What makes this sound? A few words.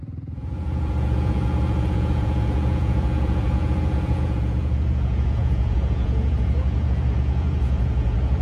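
engine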